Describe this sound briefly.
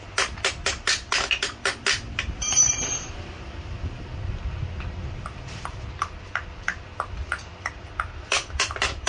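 Metal clicking while the handlebar of a child's bicycle is fitted: two runs of quick sharp clicks, each ending in a short metallic ring.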